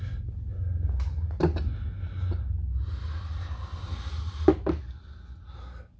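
Handling noise as a phone camera is picked up and moved: rustling and fumbling over a low rumble, with two sharp knocks, about one and a half seconds in and about four and a half seconds in.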